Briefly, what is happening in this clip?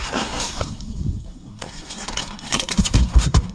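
Water splashing and dripping around a small fishing boat, with scattered knocks on the hull.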